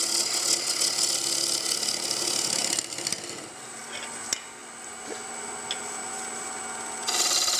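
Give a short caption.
A bowl gouge scrape-cutting into a spinning wooden bowl on a lathe, a steady rasping shear of wood.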